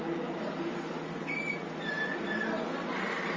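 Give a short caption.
Malinois (Waterslager) canary singing: short whistled notes.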